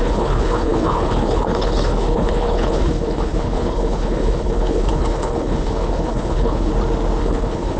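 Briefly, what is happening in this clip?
Car engine running at idle while the car creeps along at walking pace, heard from inside the cabin: a steady low rumble with a few scattered small clicks.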